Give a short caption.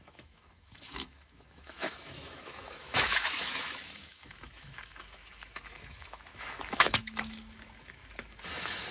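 Car tyre rolling over and crushing soft toys and balloons: a series of sharp cracks, pops and squelches.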